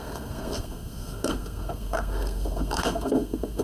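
A few light clicks and taps of a carbon-fibre plate being fitted over a touchscreen and its plastic surround, over soft handling noise. The sharpest click comes about one and a half seconds in, and two more come close together near three seconds.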